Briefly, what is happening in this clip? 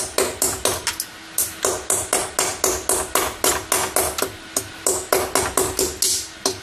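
Scouring pad and stiff bristle brush scrubbing the rust on a wet steel M35 helmet in long stretches of steady scrubbing.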